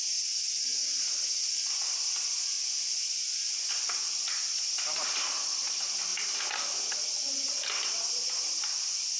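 Steady, high-pitched drone of a chorus of insects, with a few short sharp clicks about six and a half and seven and a half seconds in and again near the end.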